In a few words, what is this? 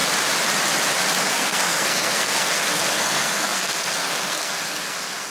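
hiss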